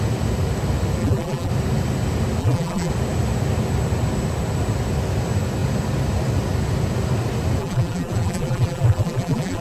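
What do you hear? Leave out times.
Cessna Caravan's single Pratt & Whitney PT6A turboprop engine running at steady power, heard inside the cabin: an even low hum with faint constant whining tones above it.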